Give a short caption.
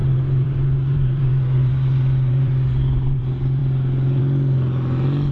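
John Deere tractor's diesel engine running hard under load on a tractor pull, a steady full-throttle note while it drags the weight sledge.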